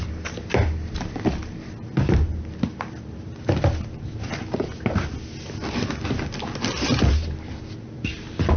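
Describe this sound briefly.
Shrink-wrapped trading-card boxes being handled, lifted out of a cardboard shipping box and set down in stacks on a table.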